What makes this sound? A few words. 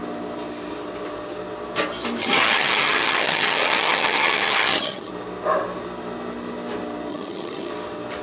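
sewing machine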